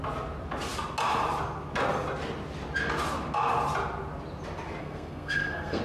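Hand trowel scraping wall putty across a plastered wall in short strokes, about one a second, two of them louder and a few with a brief squeak.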